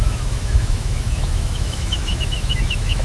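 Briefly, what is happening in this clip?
Outdoor ambience of wind rumbling on the microphone with faint bird calls.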